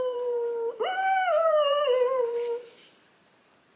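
A woman humming a closed-mouth "mmm" of delight: a steady high hum for about a second, then a jump to a higher note that slides slowly back down, ending about three seconds in.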